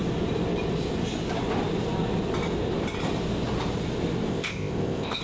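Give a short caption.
Ceramic plates and bowls clinking against each other and a plastic dish rack as they are loaded, with water spraying from a pre-rinse hose onto a stainless-steel counter, over a steady machine hum.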